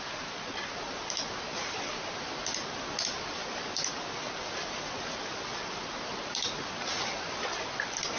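Computer mouse button clicks: about seven short, sharp clicks at irregular intervals, most of them quick press-and-release pairs, over a faint steady hiss.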